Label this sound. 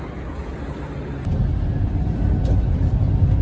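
traffic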